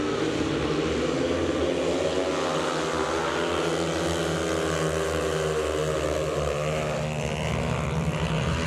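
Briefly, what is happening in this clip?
Speedway bikes' single-cylinder 500 cc methanol engines running at race speed, their pitch rising and falling again and again as the riders open and close the throttle around the laps.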